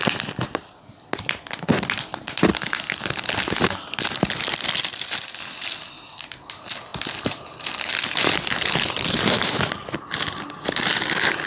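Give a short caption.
Foil collectible-card packet being torn open and crinkled by hand: dense, irregular crackling and ripping.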